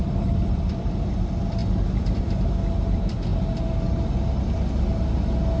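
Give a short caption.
Steady low drone of a semi-truck's engine and tyres at highway speed, heard from inside the cab, with a faint steady whine running through it.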